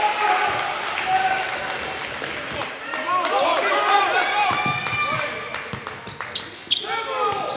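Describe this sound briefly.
Basketball bouncing on a gym's hardwood floor amid indistinct shouting from players and spectators, echoing in the large hall.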